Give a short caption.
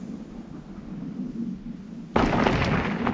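Wind buffeting an action camera's microphone, with a mountain bike's knobby tyres rolling over a dirt singletrack trail.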